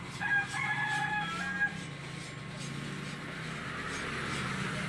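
A rooster crowing once, a pitched call of about a second and a half, over a low steady rumble.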